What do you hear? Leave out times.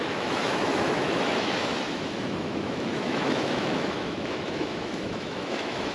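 Small ocean waves breaking on a sandy beach.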